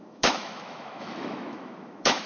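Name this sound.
pistol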